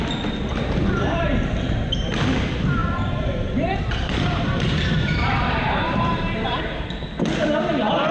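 Badminton rackets striking a shuttlecock: sharp smacks every second or two, the loudest about seven seconds in, over continuous chatter from many players in a large gym hall.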